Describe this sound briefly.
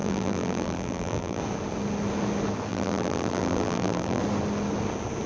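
Air rushing past the onboard camera of a model aircraft in flight, with a low propeller buzz that breaks off and comes back several times over a thin, steady high whine.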